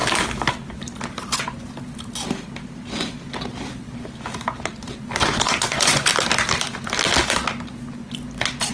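Crinkling of a foil snack bag as a hand digs into it, with crunching and chewing of a crunchy snack. The sounds come in scattered spells and are busiest a little past halfway.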